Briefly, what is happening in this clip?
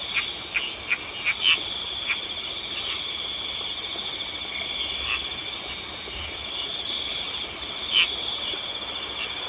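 Night chorus of crickets trilling steadily at two high pitches, with frogs giving scattered short chirps.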